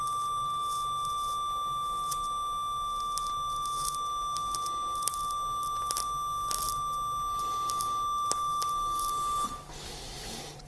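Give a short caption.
Fotek ONYX electrosurgical generator sounding its steady high activation tone while bipolar forceps coagulate small vessels at the wound edge to stop the bleeding.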